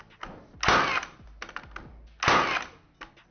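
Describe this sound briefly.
Milwaukee M18 FFN21 cordless framing nailer firing single shots, driving 90 mm nails straight through a thin board.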